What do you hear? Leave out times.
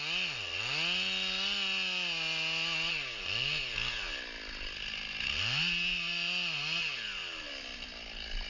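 Stihl two-stroke chainsaw at full throttle cutting through a felled log. The engine pitch dips again and again as the chain bites into the wood and picks back up each time.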